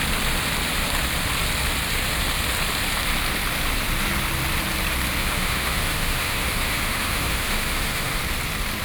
Fountain, Traffic Sound
Binaural recordings
Zoom H4n+ Soundman OKM II
Hualien County, Taiwan, 24 February, 14:57